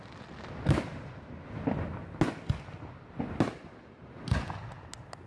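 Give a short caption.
Aerial firework shells bursting in steady succession.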